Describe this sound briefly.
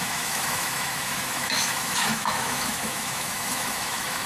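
Wooden spatula gently stirring avial, thick vegetables in grated coconut and curd, in a nonstick pan, with a few scrapes and knocks against the pan.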